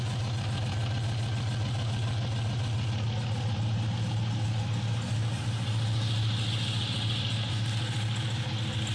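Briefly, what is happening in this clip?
GM LS1 5.7-litre V8, freshly swapped into a Datsun 240Z and on its first run, idling steadily with no revving.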